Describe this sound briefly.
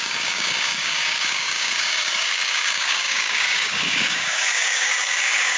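Power nibbler cutting aluminium sheet, its punch taking rapid small bites out of the metal: a loud, steady, high chatter that runs without pause.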